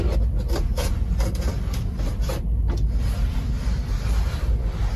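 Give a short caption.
A cloth wiping and rubbing hard plastic surfaces in short, irregular strokes, over a steady low rumble.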